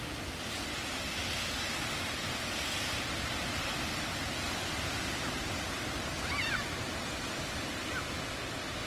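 Ocean surf breaking and washing up the beach in a steady rush, with wind rumbling on the microphone. A couple of faint short high chirps come about six and a half and seven and a half seconds in.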